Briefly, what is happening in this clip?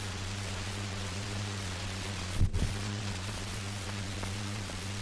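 Background noise of a silent film transfer: steady hiss with a low hum.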